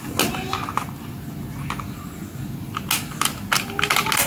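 Sharp clicks and ticks of a screwdriver tightening the input terminal screw on a SinoTimer SVP-916 plastic DIN-rail voltage protector: a single click near the start, then a quick run of about a dozen in the last second and a half.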